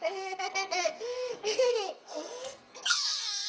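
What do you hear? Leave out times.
A toddler laughing in short, high-pitched bursts.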